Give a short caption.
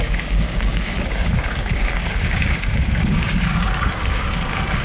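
Mountain bike rolling along a dirt forest trail, heard from a handlebar-mounted camera: tyre noise and frame rattle over a steady low rumble, with many small knocks from bumps in the trail.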